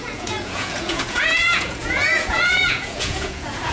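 Children's voices shouting at play, with two loud, high-pitched calls about a second and a half and two and a half seconds in, over a background of outdoor activity.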